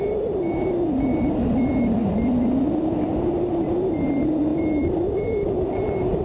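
Airflow rushing over the microphone of a tandem hang glider in flight, with a whistling tone that rises and falls. A variometer beeps in short high pips about twice a second, its climb signal showing the glider is in rising air.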